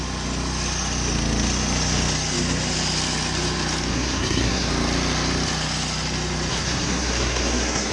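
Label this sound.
slice seeder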